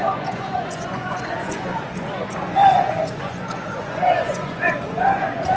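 Chatter of many voices echoing in a large sports hall, with scattered short, sharp knocks and clicks from activity around the wrestling mats.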